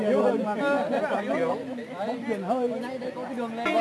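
A group of people chatting, several voices talking over one another.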